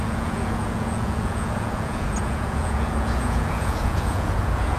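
Steady outdoor background noise: a low rumble with a faint steady hum under it and no clear single event.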